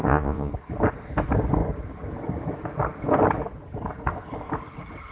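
A vehicle's rumble while riding along a road, with wind buffeting the microphone in irregular gusts.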